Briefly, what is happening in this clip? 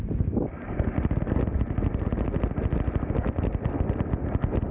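Wind rushing over a bike-mounted action camera's microphone while a mountain bike rides a rocky dirt trail, with irregular rattling and crunching from the bike and tyres.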